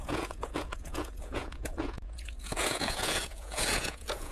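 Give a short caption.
Frosty ice being bitten and chewed close to the microphone.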